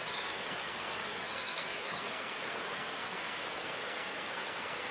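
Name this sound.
wren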